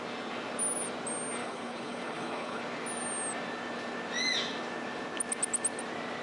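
Infant pygmy marmoset giving very high, thin whistling calls. There are a few short whistles in the first half, a lower chirp that slides downward near the middle, a quick run of five sharp chirps about a second later, and a longer whistle near the end. A steady low hum runs underneath.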